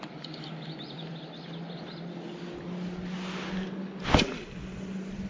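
A small bird chirps in a quick series of short high notes over a steady low hum. A little past halfway a brief rush of noise leads into a single sharp knock, the loudest sound.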